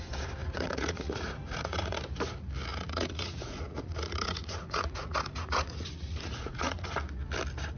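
Scissors snipping through folded white paper along a curved pencil line: a continuous run of short, uneven cutting snips.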